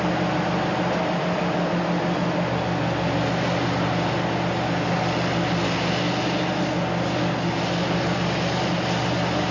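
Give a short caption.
Hitachi EX8000-6 mining shovel's diesel engines and hydraulics running under load as it digs, a dense, steady machine noise.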